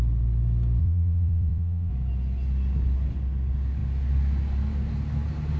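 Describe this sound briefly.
Toyota Celica GT-Four's turbocharged 3S-GTE four-cylinder engine heard from inside the cabin, pulling up through the revs and dropping back several times. Turbo flutter, the chattering surge of air at the compressor, comes as the throttle is lifted.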